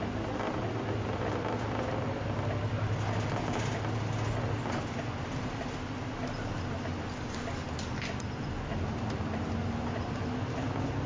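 City bus running in service, heard from inside the cabin: a steady low engine and road hum whose pitch rises near the start and again near the end as the bus speeds up, with occasional short clicks and rattles.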